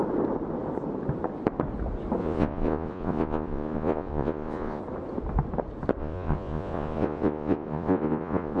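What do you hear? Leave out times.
Fireworks display going off.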